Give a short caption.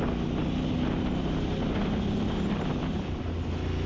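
Side-by-side UTV engine running under changing throttle, its pitch rising and falling.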